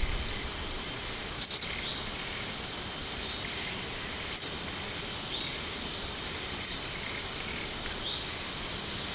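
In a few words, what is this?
bird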